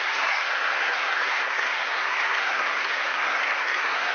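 Audience applauding, a loud, steady patter of many hands clapping.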